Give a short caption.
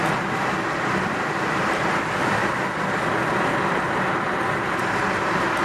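Steady engine and tyre noise of a car driving along a city road, an even hum with no sudden events.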